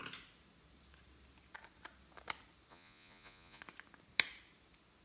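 Light clicks and taps of small plastic containers being handled, with one sharper click about four seconds in.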